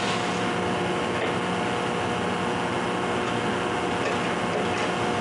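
Steady machine hum with a few held tones, broken by faint clicks about a second in and twice near the end.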